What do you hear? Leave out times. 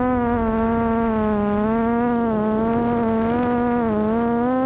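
Lumenier QAV400 quadcopter's SunnySky X2212 980 KV brushless motors with 8x4.5 propellers running in a high, buzzing whine whose pitch wavers up and down with throttle.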